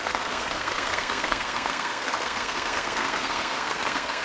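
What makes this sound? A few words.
rain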